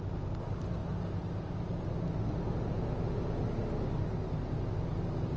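Wind buffeting the microphone on an open flybridge, a steady gusty rumble, over the low, even running of the Sunseeker 76 motor yacht's engines at slow manoeuvring speed.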